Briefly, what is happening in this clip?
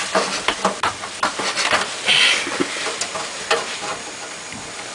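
Hands handling a motherboard inside a steel PC tower case.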